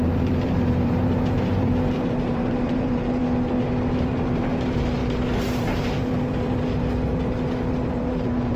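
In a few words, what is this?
bus engine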